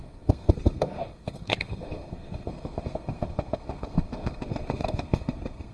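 Paintball markers firing: a string of sharp pops at an irregular pace, some close and loud, others fainter, over a steady low hum.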